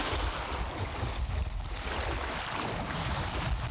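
Storm wind gusting across the microphone, a rough low rumble under a steady rush, easing briefly a little over a second in.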